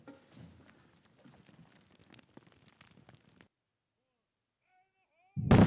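Aftermath of a rock blast in drilled holes: scattered clicks and small impacts of falling rock debris, fading out about two thirds of the way in. After a brief near-silence with a few faint chirps, another blast goes off near the end with a sudden loud bang and rumble.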